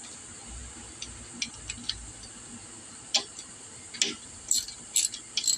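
Socket wrench clicking as the 10 mm bolt of a GY6 scooter engine's cam chain tensioner spring cap is tightened. Scattered sharp clicks that come closer together and louder in the second half.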